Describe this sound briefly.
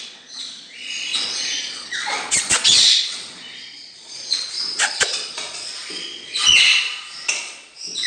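Caged parrots calling loudly, with many harsh, high screeches in quick irregular runs throughout.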